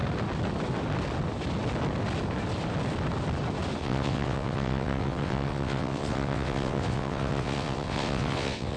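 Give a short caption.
Wind rushing over the microphone at the open door of a passenger express train running at high speed, over the steady rumble of the coaches on the rails.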